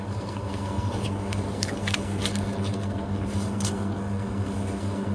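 WMF 5000 S automatic coffee machine running as it dispenses coffee into a paper cup: a steady hum with small clicks, which stops just before the end as the brew finishes.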